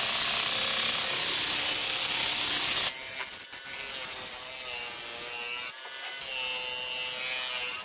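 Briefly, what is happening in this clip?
Shop-made disc sander running with the edge of a walnut cutting board pressed against its disc.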